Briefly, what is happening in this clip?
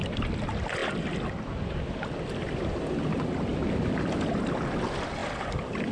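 Wind buffeting the microphone over open sea, with water lapping against the hull of a small wooden boat.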